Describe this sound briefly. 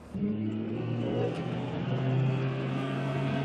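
Water rushing and hissing against the hull.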